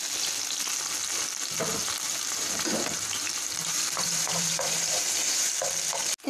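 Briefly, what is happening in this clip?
Chopped green capsicum, tomato and garlic sizzling in hot oil in a frying pan, a steady hiss with a few light knocks from stirring.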